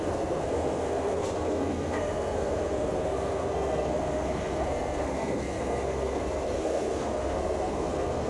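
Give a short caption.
Steady rumble of a passenger train running along the track, heard from inside the carriage, with a few sharp clicks from the wheels.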